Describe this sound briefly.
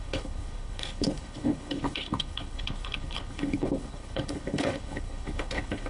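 Irregular light clicks and taps of a small screwdriver working the corner screws of an LED floodlight's rear driver housing, and of the housing being handled. A few of the clicks are sharper than the rest.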